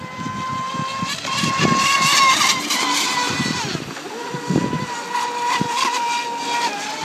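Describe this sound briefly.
Electric RC mono-hull boat's brushless motor (Leopard 4082 1600kv on a 6S LiPo) whining at full speed, with the hiss of its spray.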